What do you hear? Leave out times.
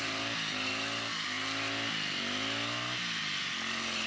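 Petrol brush cutter running, its engine note rising and falling over and over as it is swung side to side through tall grass.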